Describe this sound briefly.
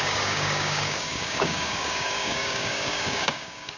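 Multi-spindle wood boring machine drilling holes in chair-leg pieces: motors running and bits cutting into wood.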